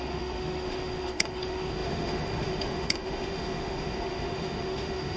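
Two sharp computer mouse clicks, about a second and a half apart, over a steady low electrical hum.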